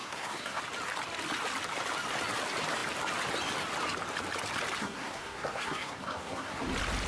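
Shallow water splashing and churning as dolphins strand-feed, rushing onto a mud bank to push fish out of the water. A low rumble comes in near the end.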